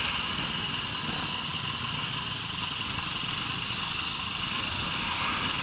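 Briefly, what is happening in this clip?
Off-road vehicle engine running steadily while under way.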